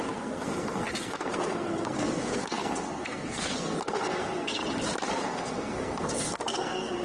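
Tennis rally on a hard court: sharp racket hits and ball bounces following one another at a steady pace, roughly one to two a second.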